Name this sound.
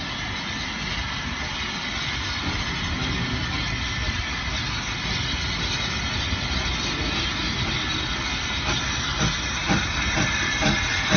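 steam locomotive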